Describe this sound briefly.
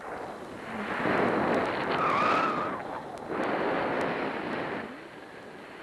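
Snowboard sliding and carving across wind-rippled snow.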